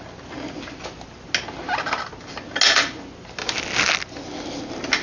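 Hands handling wiring and small plastic parts in a motorcycle's under-seat bay: scattered rustles and light clicks, with one sharp click about three seconds in.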